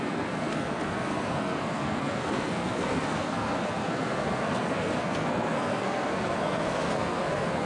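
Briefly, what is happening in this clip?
Rushing water of a shallow river rapid: a steady, even rush that grows slightly louder.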